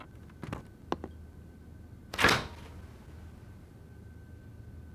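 Beer bottles being handled and one opened: a few light clinks and knocks, then a short sharp hiss about two and a half seconds in. A faint steady high tone runs underneath.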